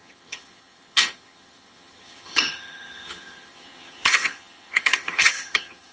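Small steel chainsaw clutch parts clicking and clinking as they are handled and fitted onto the clutch drum. About two and a half seconds in, one part rings briefly. Clusters of sharp metal clicks follow as a washer is set down and seated, the loudest near the end.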